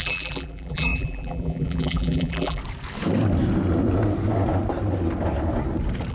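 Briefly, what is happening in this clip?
Anchor gear being handled at a fibreglass boat's bow anchor locker.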